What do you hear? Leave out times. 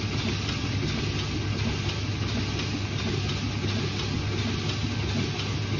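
Zhongye offset printing press running, feeding and printing paper sheets, with a steady, unbroken mechanical running noise that holds an even level throughout.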